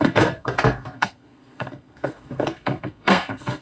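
Plastic Tupperware lid being pressed and clicked onto its container: a series of short clicks and snaps, with a brief pause about one and a half seconds in and a sharper snap a little past three seconds.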